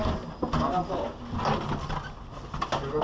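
Indistinct voices talking, with several sharp clicks and knocks as a glass exit door is pushed open and passed through.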